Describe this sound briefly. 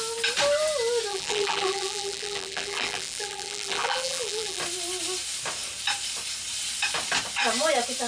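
Food sizzling in a frying pan while a rubber spatula stirs and scrapes through it in irregular strokes.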